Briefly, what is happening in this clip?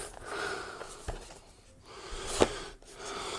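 Cardboard box being turned over and handled, its sides rubbing and scraping against hands and the desk.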